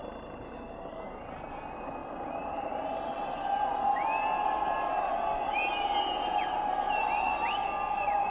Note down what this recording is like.
Counter demonstration blokad for keep away the so-called neonazi demonstration in a street of gipsy people.